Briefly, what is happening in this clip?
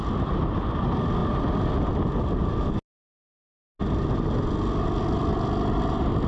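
Rental go-kart engine running at speed on a lap, its pitch rising and falling with throttle through the corners, under heavy wind noise on a chest-mounted camera.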